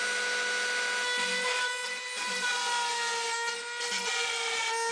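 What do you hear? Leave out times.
Phlatprinter MKII CNC router cutting quarter-inch balsa at 100 inches a minute: the spindle motor's steady high whine, its pitch wavering slightly as the bit works through the wood.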